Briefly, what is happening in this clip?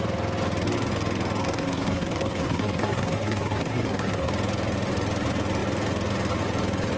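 An engine runs steadily and loudly.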